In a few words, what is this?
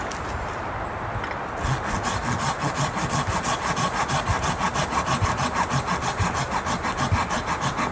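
hand saw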